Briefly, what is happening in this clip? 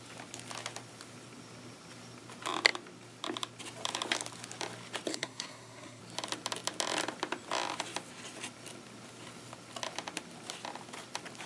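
Hands working inside a motorcycle helmet's padded liner, fitting intercom speakers in place: irregular rustling and scratching of fabric and foam with scattered sharp clicks of plastic parts.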